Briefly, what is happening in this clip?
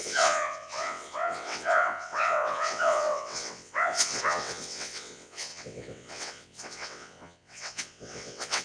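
Beagles baying on a rabbit's trail.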